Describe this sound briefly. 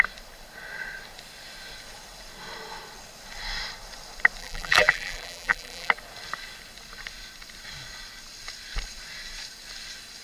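Mountain bike riding a rough forest singletrack: scattered sharp clicks and knocks of the bike and camera mount rattling over bumps and roots, over a faint hiss.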